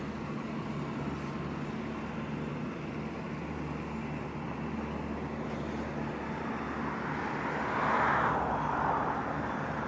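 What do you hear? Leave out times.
Steady running noise heard from inside a moving vehicle, with a low hum and road traffic outside.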